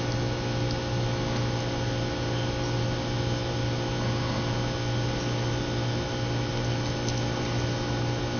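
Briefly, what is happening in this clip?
Steady electrical hum under a few faint, scattered clicks and ticks from fingers handling a flat ribbon cable and a small plastic HDMI connector wire holder.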